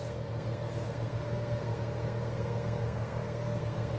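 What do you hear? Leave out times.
Engine of tree-service machinery running steadily at constant speed, a low even drone.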